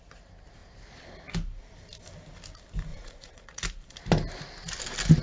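Foil wrapper of a Panini Chronicles baseball card pack being torn and crinkled, along with cards being handled: scattered short rustles from about a second in, growing busier and louder near the end.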